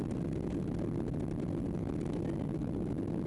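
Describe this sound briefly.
Steady low rumble of an airliner taxiing, its jet engines running, heard from inside the passenger cabin.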